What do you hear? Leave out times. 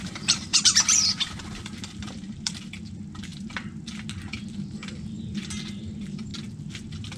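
Common starlings squawking and chattering in repeated bouts of harsh calls and clicks, with wing flaps as birds come and go at the feeder.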